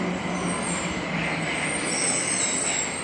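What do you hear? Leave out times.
Tokyo Metro Ginza Line subway train running into the platform and slowing. It is a dense rumble of wheels and motors that grows steadily quieter.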